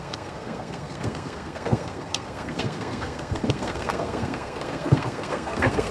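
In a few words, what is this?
footsteps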